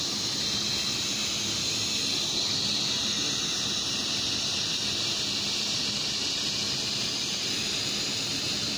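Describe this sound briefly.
Hot-air plastic welding gun blowing a steady high hiss of hot air through its speed-welding nozzle while welding polypropylene filler rod.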